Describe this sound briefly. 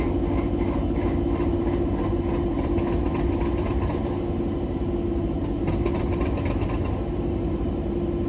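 British Rail Class 37 diesel-electric locomotive's English Electric V12 diesel engine running steadily just after a cold start, with a steady drone and a few faint knocks.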